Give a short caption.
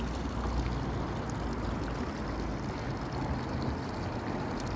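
Steady city-street background noise from traffic.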